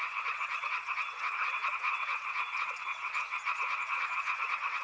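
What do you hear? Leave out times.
A chorus of frogs calling.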